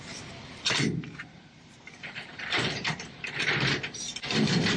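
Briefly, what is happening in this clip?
Semi-trailer landing gear being cranked down by hand: the crank and its gearing turn in uneven bursts of metallic grinding and clunking.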